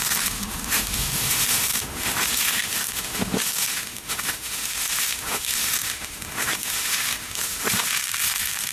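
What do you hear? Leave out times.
Green floam (foam-bead slime) squeezed and kneaded by hand, a dense run of crunchy crackles played in reverse.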